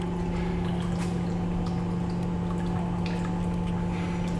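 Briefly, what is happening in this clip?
Circulating water pump running with a steady hum, with water flowing through the clear hoses that cool the plate.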